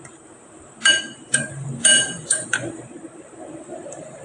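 Metal spoon clinking against a glass mixing bowl while stirring soaked bread cubes: about six ringing clinks, starting about a second in and coming irregularly, the last near the end.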